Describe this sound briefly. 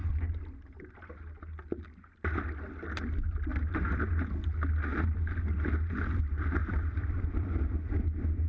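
Water rushing and splashing around a stand-up paddleboard, picked up by a camera mounted on the board's nose, over a constant heavy low rumble.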